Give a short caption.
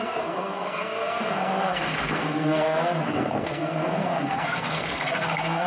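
VW Polo GTI R5 rally car's turbocharged four-cylinder engine racing uphill, revving high and dropping back at each gear change.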